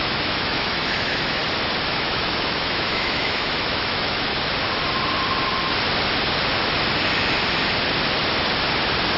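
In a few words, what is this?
static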